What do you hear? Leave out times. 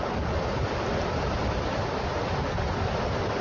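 Steady rush of shallow river water running over stones.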